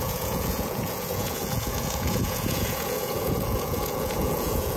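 Pork belly sizzling on a hot cast-iron cauldron-lid griddle (sotttukkeong): a steady hiss with a few crackles and pops.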